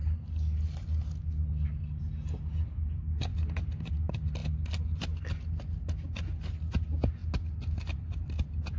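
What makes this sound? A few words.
soil tamping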